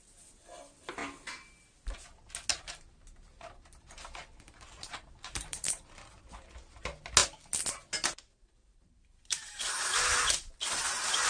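Scattered clicks and knocks as clear plastic tubing is handled and cut with a utility knife. About nine and a half seconds in, a cordless drill runs in two spells with a short break between them.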